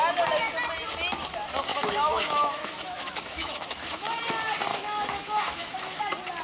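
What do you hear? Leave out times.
Basketball players running and dribbling on an outdoor concrete court: irregular ball bounces and footfalls mixed with players' distant calls and chatter.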